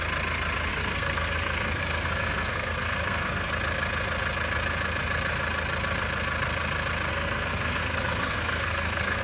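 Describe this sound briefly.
Tata 207 pickup's diesel engine idling steadily while its hydraulic tipper raises the load bed.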